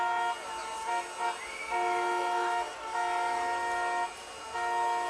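Car horns honking in a traffic jam: several horns at different pitches sound one after another in short and longer blasts, over a low rumble of traffic.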